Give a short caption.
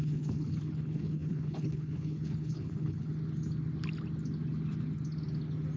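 A steady low hum that never lets up, with faint scattered ticks and short high chirps over a constant high hiss.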